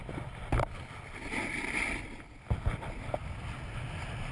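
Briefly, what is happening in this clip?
Snowboard sliding and carving over packed snow: a rushing scrape that swells and fades with the turns, with a few sharp knocks.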